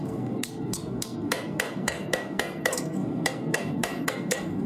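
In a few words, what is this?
hammer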